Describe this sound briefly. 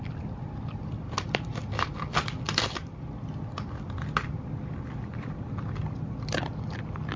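A husky chewing a dried fish skin treat with its mouth open, with irregular crisp crunches and crackles as the skin breaks.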